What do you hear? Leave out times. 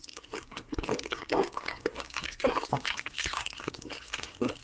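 Close-miked mouth sounds of biting into, tearing at and chewing a seared bone-in tomahawk beef steak, wet and smacking.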